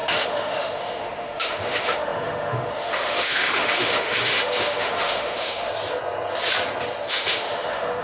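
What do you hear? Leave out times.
Scattered clicks and taps of a spatula against a bowl as a plastic piping bag is filled with cream cheese frosting.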